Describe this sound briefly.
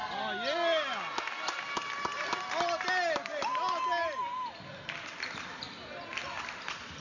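A basketball being dribbled on a hardwood gym floor, with players' sneakers squeaking sharply and repeatedly on the court in clusters.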